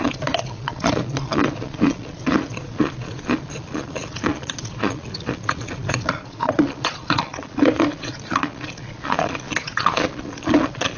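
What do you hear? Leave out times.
Close-up wet, sticky mouth sounds of eating creamy soaked chalk paste off a spoon: lip smacks and squelchy chewing, heard as a steady stream of small clicks and pops.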